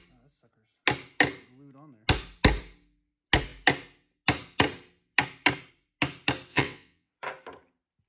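Hammer blows on the input shaft of an NV4500 five-speed transmission: about fifteen sharp metal-on-metal strikes, often in quick pairs, with the last two lighter ones near the end.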